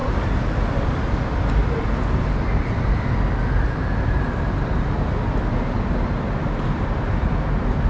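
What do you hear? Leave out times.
City street traffic: a steady low rumble of engines and tyres from vehicles passing on a busy road, with voices of passers-by mixed in.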